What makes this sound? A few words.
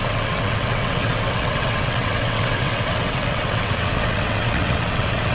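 tractor engine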